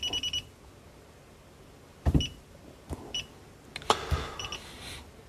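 DSC PowerSeries NEO HS2TCHP touchscreen keypad beeping as its screen is tapped: a quick run of about eight short high beeps at the start, then single short beeps about a second apart. Soft thuds of a fingertip on the screen come with some of the taps.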